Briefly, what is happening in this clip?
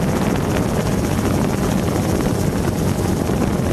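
Multirotor camera drone's electric motors and propellers giving a steady hum, heard through the onboard microphone with wind noise.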